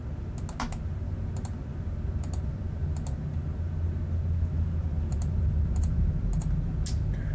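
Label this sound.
computer keyboard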